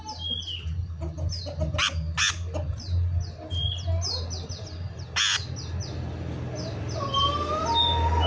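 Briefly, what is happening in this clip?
Sooty-headed bulbul (kutilang) chirping and calling from its cage in short high notes throughout.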